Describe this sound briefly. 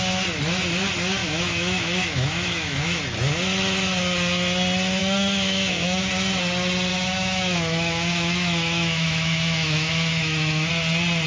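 Chainsaw cutting into a tree trunk.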